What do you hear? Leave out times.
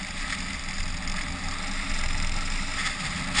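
SUV driving across deep snow, heard from a camera mounted on its outside: steady wind rush over the microphone with engine and tyre rumble beneath, and scattered knocks throughout.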